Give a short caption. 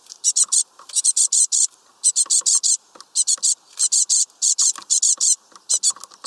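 Great tit fledglings begging.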